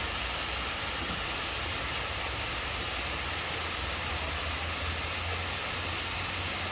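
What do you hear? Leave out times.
Artificial rock waterfall pouring into a pool: a steady rushing of falling water.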